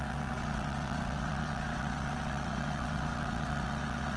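Portable generator engine running steadily at a light load of well under 1000 watts, close to idle: an even hum that holds one pitch.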